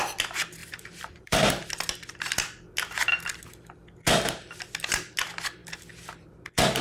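Nelspot 007 pump-action paintball marker being pumped and fired on compressed air: three sharp shots about two and a half seconds apart, with the clack of the pump stroke between them. The rebuilt marker cycles without leaking.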